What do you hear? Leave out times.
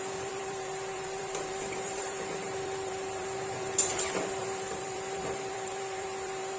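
Gulgule deep-frying in oil in a metal kadhai.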